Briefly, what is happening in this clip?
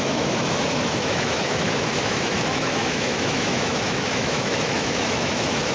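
River in heavy flood rushing through rocky rapids: a steady, loud sound of churning white water.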